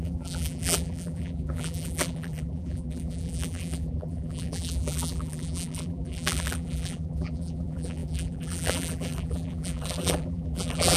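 Bubble wrap crinkling and rustling in irregular bursts as it is cut and pulled off a cardboard box, with a louder crackle near the end, over a steady low hum.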